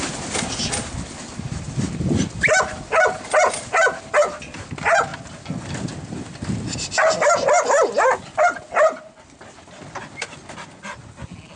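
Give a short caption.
A sheepdog barking in runs of short, sharp barks while working sheep in a yard.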